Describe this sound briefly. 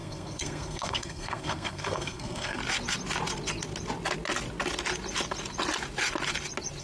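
Metal spoon stirring and scraping through wet lumps of clay in a plastic tray, making irregular clicks and short scrapes as chunks break apart. The pour of water onto the clay fades out just as it begins.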